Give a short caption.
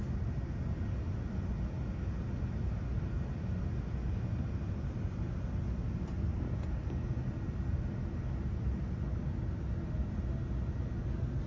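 Cabin noise inside a Boeing 787-10 airliner on approach to landing: a steady low rumble of engines and airflow.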